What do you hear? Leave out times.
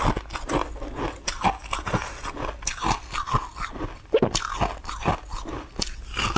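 Chunks of freezer frost being bitten and chewed close to a lapel microphone.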